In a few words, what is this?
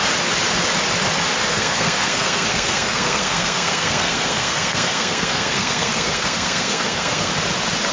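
waterfall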